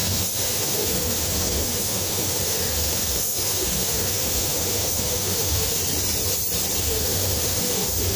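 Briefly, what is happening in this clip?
Compressed-air gravity-feed spray gun hissing steadily as it sprays paint onto a car body.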